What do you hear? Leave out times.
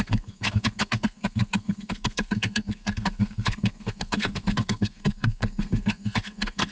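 A long-handled digging tool scraping and chipping rapidly and irregularly at a packed earth wall, with loose dirt crumbling and falling.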